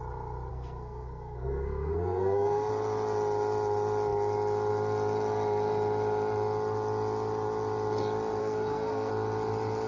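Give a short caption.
Two-stroke outboard motor idling.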